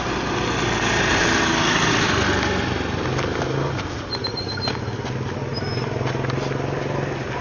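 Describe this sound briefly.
A motor vehicle passes.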